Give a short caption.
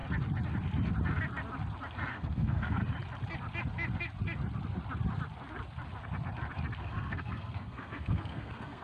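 A flock of domestic itik ducks quacking and calling in many short, overlapping calls. A low, uneven rumble runs underneath.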